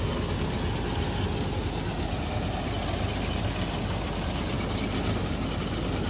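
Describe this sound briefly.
Combine harvester running steadily under load while cutting standing wheat: a loud, unbroken mix of diesel engine, header reel and threshing machinery.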